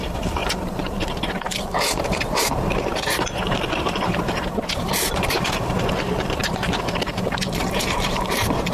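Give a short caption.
Close-miked chewing and eating sounds, with many short clicks and scrapes from wooden chopsticks against a glass bowl, over a steady low hum.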